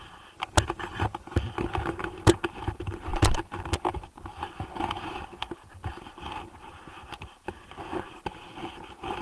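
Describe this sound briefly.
Wind buffeting an action camera's microphone in paraglider flight: a steady rush that swells and eases. Scattered clicks and knocks come from the camera and its mount being handled.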